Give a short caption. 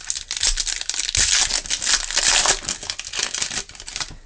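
Foil wrapper of a Panini Prizm basketball card pack crinkling and tearing as it is opened by hand.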